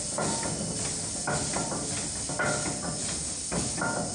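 A 12-by-10-inch steam hoist engine with open gears runs slowly while warming up. It gives a clank about once a second, each followed by a softer knock, over a steady hiss of steam.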